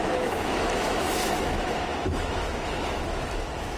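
Subway car running, heard from inside the car: a loud, steady rumble and rattle of the wheels on the track, with a whine in the first half and one sharp clunk a little past halfway.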